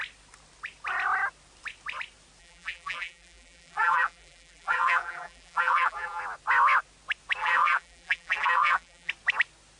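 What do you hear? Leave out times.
Common quail calling.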